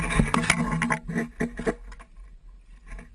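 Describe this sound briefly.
Wind and water noise rumbling on a kayak-mounted camera, broken by frequent knocks and scrapes of handling against the kayak and mount.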